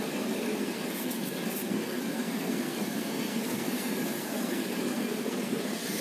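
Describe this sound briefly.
Running noise of a moving train heard from a carriage window: a steady rumble of wheels on the rails, with a faint high tone at times.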